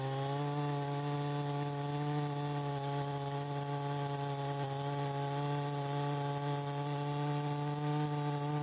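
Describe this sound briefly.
Clone chainsaw with a 36-inch bar and full-chisel chain cutting a green hardwood log.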